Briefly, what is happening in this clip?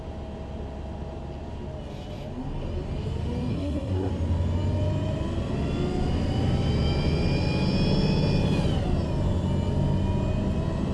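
MAN Lion's City G articulated CNG bus heard from inside: the engine idles steadily.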